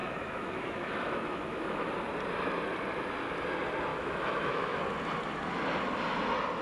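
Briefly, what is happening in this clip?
Jet airliner engines on the runway during landings.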